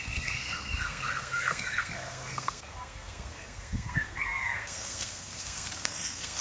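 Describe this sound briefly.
Chickens calling in the background.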